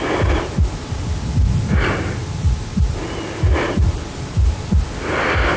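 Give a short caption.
A steady low heartbeat thumping under slow, deep breaths, about six breaths in all.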